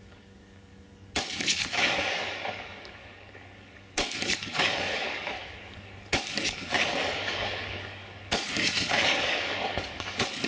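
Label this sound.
rifle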